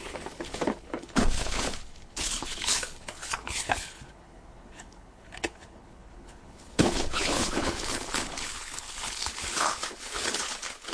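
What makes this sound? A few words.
doorbell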